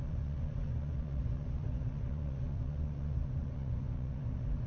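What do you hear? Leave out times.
A ferry's diesel engines running steadily under way, a deep, even hum and rumble with no change in pace.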